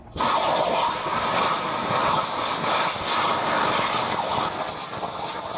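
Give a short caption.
Hypertherm Powermax 85 plasma torch on a CNC table cutting 10-gauge perforated metal sheet.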